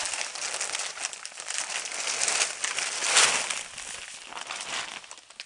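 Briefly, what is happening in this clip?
A bag of mushroom compost crinkling as compost pours out of it into a plastic tub.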